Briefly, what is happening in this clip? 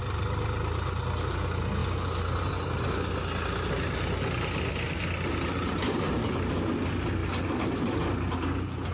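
Diesel tractor engines running steadily.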